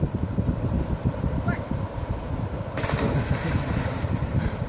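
Two people plunging together into a deep river pool: a sudden loud splash about three seconds in that fades over a second or so, over steady wind rumble on the microphone.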